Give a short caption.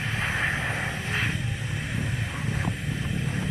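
A loud, steady hiss over the low, steady hum of a running ATV engine.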